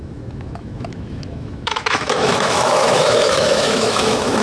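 Skateboard wheels rolling on concrete: a few sharp clacks about one and a half seconds in, then a loud, even rolling noise for about three seconds that cuts off suddenly, followed by one more sharp clack near the end.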